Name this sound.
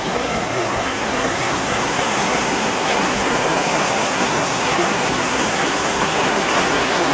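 ship wake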